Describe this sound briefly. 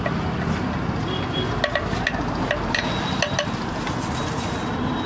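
Steady street and traffic background noise at a food stall.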